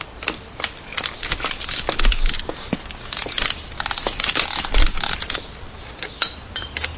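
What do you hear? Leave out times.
Irregular metallic clicks and clinks of a hand wrench and loose steel hardware on an aftermarket upper control arm as its cross-shaft bolts are aligned and tightened.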